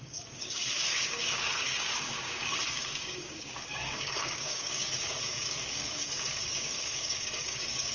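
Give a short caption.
Boiled sella rice and its hot cooking water pouring from a large aluminium pot into a steel colander in a sink.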